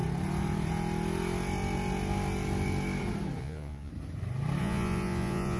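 Off-road vehicle engines revving under load as a side-by-side stuck in deep mud is towed out by an ATV: one rev held high for about three seconds, a drop, then a second rev held for nearly two seconds.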